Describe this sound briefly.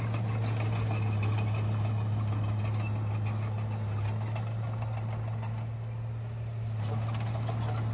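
Diesel engine of heavy earthmoving machinery running steadily, a constant low drone with rough mechanical noise over it.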